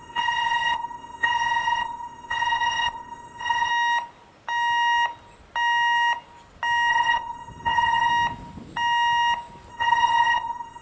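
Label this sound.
level crossing alarm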